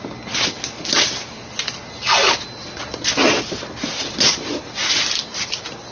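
Blue masking tape being peeled off its roll in several short, irregularly spaced pulls and pressed down by hand along a car's trunk-lid edge.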